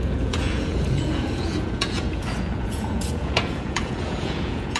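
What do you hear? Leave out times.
Metal spoon and chopsticks clinking and scraping against a ceramic platter as a whole grilled cutlassfish is boned at the table. Sharp clicks come irregularly over a steady low background hum.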